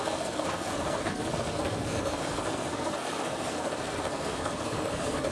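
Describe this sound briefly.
TEM2 diesel-electric shunting locomotive on the move, heard from its outside walkway: the six-cylinder diesel engine runs steadily under the mixed noise of the wheels on the rails.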